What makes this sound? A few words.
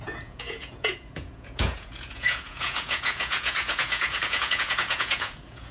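cocktail shaker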